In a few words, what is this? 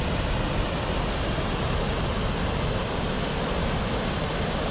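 floodwater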